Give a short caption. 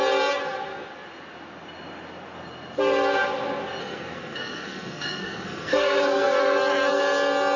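Norfolk Southern freight locomotive's air horn sounding four long blasts as the train approaches.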